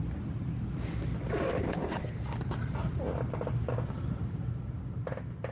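Metal clinks and scrapes of a hand tool and parts against a bare engine block's main bearing caps during crankshaft removal, over a steady low hum. There is one sharp click about one and a half seconds in, and the sound fades out near the end.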